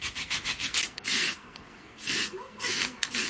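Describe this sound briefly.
Hand sanding in back-and-forth strokes. First a small dark cylindrical drill part is rubbed with a green abrasive pad in steady rhythmic strokes.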